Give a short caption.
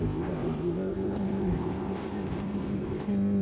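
Kawasaki Z900's inline-four engine heard from the rider's seat, accelerating through the gears.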